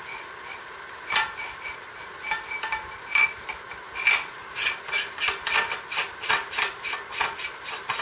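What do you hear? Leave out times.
A paintball marker's barrel being screwed in by hand.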